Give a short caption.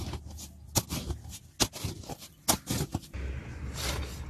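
A metal hoe blade chopping into and scraping through dry, crumbly clay soil: irregular sharp strikes with gritty scrapes between them, over a low steady rumble. The soil is being broken up for brickmaking.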